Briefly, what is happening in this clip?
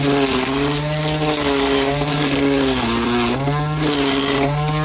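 Ryobi 18V cordless string trimmer running and cutting leafy weeds: a steady electric-motor buzz whose pitch dips briefly now and then as the line bites into the growth, over the rustle and spatter of chopped leaves.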